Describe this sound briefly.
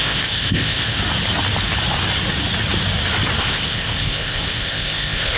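Light, scattered crackling and rustling of dry leaf litter as macaques move over it, against a steady high hiss of outdoor ambience.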